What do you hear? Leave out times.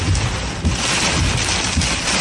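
Heavy rain drumming on a car's roof and windshield, heard from inside the car.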